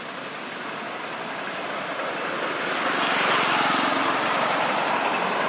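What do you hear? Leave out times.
Steady road traffic noise.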